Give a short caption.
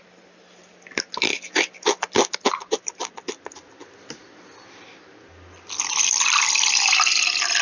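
Crisp baked cheese crackers crunching, a quick run of sharp crackles.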